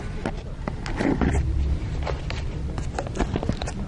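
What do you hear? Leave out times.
Footsteps crunching over dry leaves and twigs: irregular sharp snaps and crackles, over a faint low rumble of handling.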